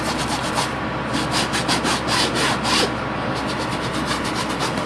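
Paintbrush scrubbing oil paint onto fabric in quick back-and-forth rubbing strokes, at about four strokes a second, loudest between about a half and two and a half seconds in, then fainter.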